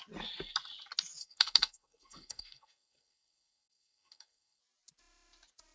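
Typing on a computer keyboard: a quick run of keystroke clicks for about two and a half seconds, then a pause. A faint steady hum comes in about five seconds in.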